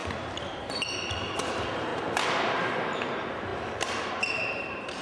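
Badminton rally: several sharp cracks of rackets striking the shuttlecock, each trailing off in hall echo, with short high squeaks of shoes on the wooden court floor twice.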